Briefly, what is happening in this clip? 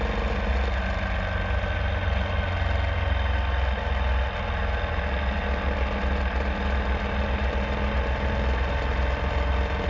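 URAL Classic sidecar motorcycle's air-cooled boxer twin engine running steadily under way, its pitch rising and falling a little with the throttle.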